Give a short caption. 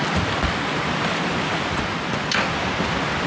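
Steady wind hiss.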